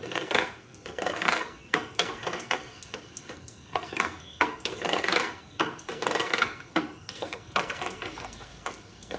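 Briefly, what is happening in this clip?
Metal spoon stirring thick semolina (sooji) batter in a stainless steel bowl: a steady run of scraping strokes and clinks of spoon against the bowl.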